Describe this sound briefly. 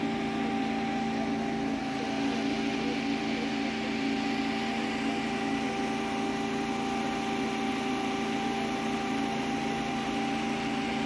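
A fire engine's engine running steadily at idle, a continuous hum with several fixed tones.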